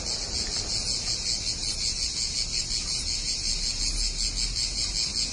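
Cicadas singing in chorus: a dense, shrill, high buzz that pulses about twice a second.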